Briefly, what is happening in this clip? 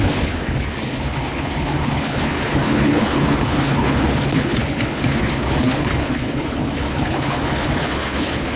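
Chapli kababs sizzling in a large karahi of hot oil.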